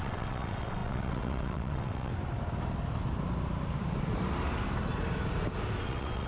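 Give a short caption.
Steady wind and road noise from riding a two-wheeler through traffic.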